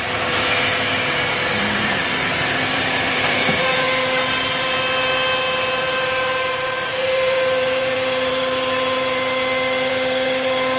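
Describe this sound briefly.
Holztek RT1325V CNC router's spindle whining steadily as its bit cuts through a board, over a hiss of cutting.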